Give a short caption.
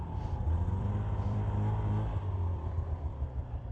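Snowmobile engine running steadily at speed.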